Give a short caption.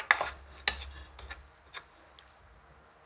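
Pestle and spoon pounding and tossing shredded bamboo shoots and herbs in a mortar to mix them.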